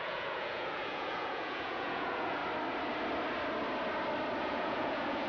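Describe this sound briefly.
AV-8B Harrier II's Pegasus vectored-thrust turbofan roaring steadily in a low hover, its exhaust blasting straight down.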